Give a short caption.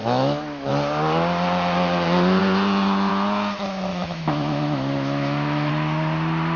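Rally car engine revving hard through the gears on a stage. The pitch climbs, falls back at each gear change or lift, and climbs again.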